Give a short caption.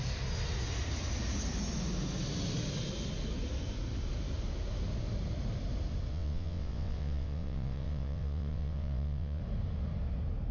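Boeing C-17A Globemaster III passing low overhead on approach, its four turbofan engines running loudly.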